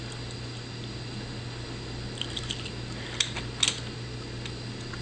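Steady low hum of room noise, like a fan or air conditioner, with a few light clicks about three and three and a half seconds in.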